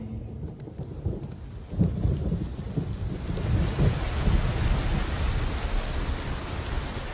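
A thunderstorm: low rolling rumbles of thunder, then heavy rain coming down steadily from about two and a half seconds in, under continued low rumble.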